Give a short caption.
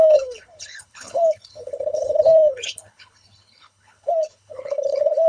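White doves cooing.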